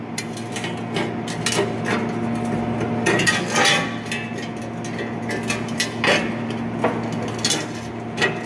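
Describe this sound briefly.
MIG welder laying a series of short tack welds on thin carbon-steel duct sheet.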